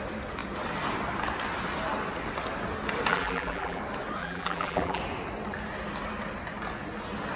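Ice hockey play in a rink: skates scraping on the ice, with sharp knocks of sticks and puck about three and five seconds in, over murmuring spectator voices.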